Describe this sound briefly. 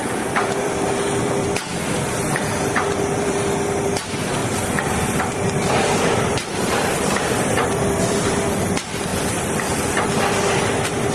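Bartelt IM714 horizontal form-fill-seal pouch machine running.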